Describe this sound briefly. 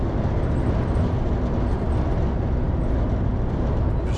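Steady engine drone and road and wind noise heard inside the cab of an HGV lorry cruising at motorway speed.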